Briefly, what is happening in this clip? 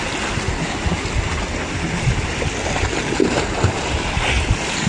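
Rough sea surf washing against the rocks, with wind rumbling on the microphone. A few short knocks stand out.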